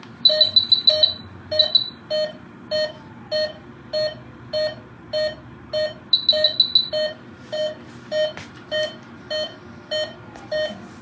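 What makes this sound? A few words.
patient monitor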